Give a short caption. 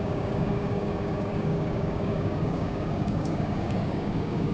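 Steady, fairly quiet hum with a faint constant whine over an even hiss.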